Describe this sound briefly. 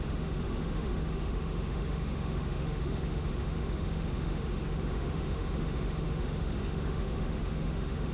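Helicopter in flight, its engine and rotor running steadily: a constant low hum under loud, even noise, unchanging throughout.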